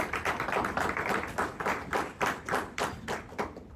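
A small audience applauding: individual hand claps, dense at first, thinning out and dying away shortly before the end.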